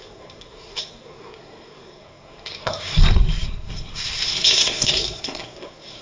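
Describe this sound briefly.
Kitchen faucet turned on and water running into a stainless steel sink as hands are rinsed.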